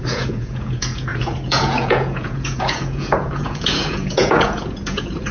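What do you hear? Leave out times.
Close-miked eating sounds: wet smacking and slurping as saucy braised chicken and rice are eaten, with scattered sharp clicks of chopsticks and a spoon against bowls.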